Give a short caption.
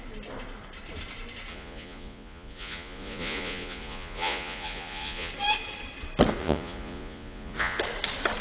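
A gymnast's dismount from a horizontal bar.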